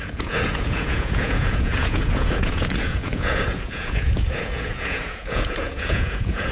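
Bird Aeris AM9 29er enduro mountain bike riding fast down a rough dirt forest trail, heard from a helmet camera: tyre rumble over the ground, clicks and knocks from the bike's chain and frame over bumps, and wind on the microphone. The rider's hard breathing comes through about once a second.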